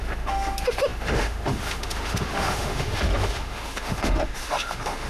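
A person climbing back into a parked car: a handful of knocks and clunks from the door and the cabin, over a steady low rumble.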